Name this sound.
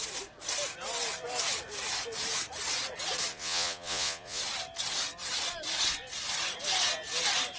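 crosscut saw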